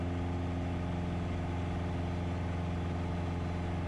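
Piper PA-28's piston engine and propeller running at a steady, even drone during the climb-out after takeoff, heard from inside the cockpit.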